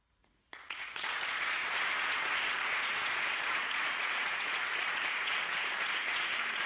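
An audience breaks into applause about a second in, after a moment of quiet, and the clapping then holds steady and loud.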